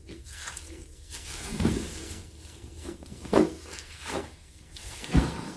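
A Shetland pony mare in labour getting down into straw bedding: straw rustling and a few dull thumps as her body goes down and settles, the last low thump near the end.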